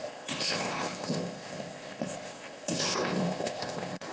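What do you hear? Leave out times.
Wooden spoon stirring sliced quince and sugar in a stone-coated pot, scraping and knocking against the pot in three bursts over a steady low hum.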